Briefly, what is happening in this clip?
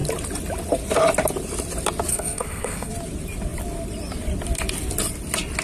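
Handling noise in a metal basin: scattered knocks and clicks as a plastic mug and bottles are moved about.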